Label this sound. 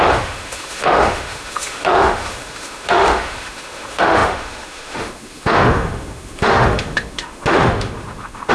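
knocking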